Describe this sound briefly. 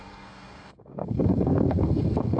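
Wind buffeting a camera microphone outdoors: a loud, rough rumble in several stretches, broken off abruptly by short silences.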